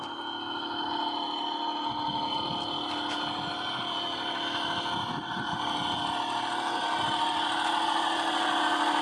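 Radio-controlled model trucks driving, their motors running with a steady hum that grows louder near the end.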